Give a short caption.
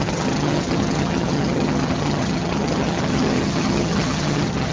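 Eurocopter BK117 twin-turbine helicopter lifting off and climbing away.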